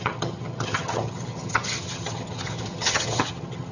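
Paper pages of a spiral-bound planner being turned, with a loud rustle about two seconds in and another about three seconds in, and light taps of paper between them, over a steady low hum.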